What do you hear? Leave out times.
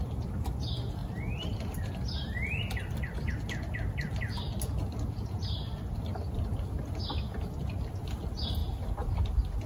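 Wild birds calling.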